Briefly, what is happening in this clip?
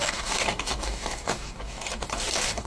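A cardboard trading-card box and a foil card pack being handled, crinkled and torn open by hand.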